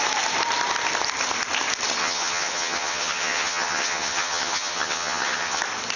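Audience applauding steadily, a dense mass of clapping.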